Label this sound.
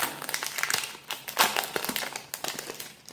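plastic bag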